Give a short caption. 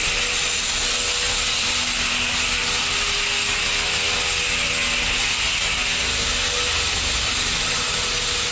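Self-balancing gyroscopic two-wheeled model vehicle running: its high-speed flywheel rotor and small electric motors give a steady whirring hiss, with faint hum tones that come and go.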